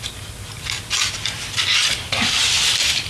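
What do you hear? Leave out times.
Craft knife cutting cardstock in a series of short strokes.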